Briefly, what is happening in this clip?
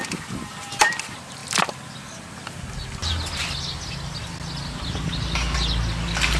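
Meat cleaver chopping goose meat on a thick wooden chopping block.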